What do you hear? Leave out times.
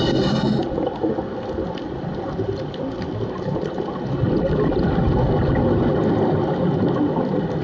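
Underwater sound picked up by a camera in its waterproof housing.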